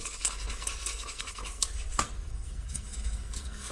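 Wooden craft stick stirring thick acrylic pouring paint in a small cup: a run of light, quick scraping strokes against the cup's wall, with one sharper click about two seconds in.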